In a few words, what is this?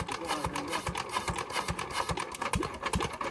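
diesel engine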